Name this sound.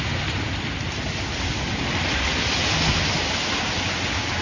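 ocean waves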